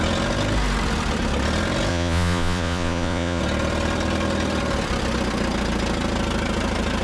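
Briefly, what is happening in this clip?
A 1947 Case VAC tractor's four-cylinder engine running at idle with its valve cover off.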